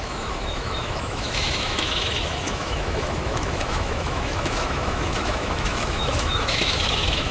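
Outdoor nature ambience: a steady low rumble with a faint high bird call, and two brief hissing washes, one about one and a half seconds in and one near the end.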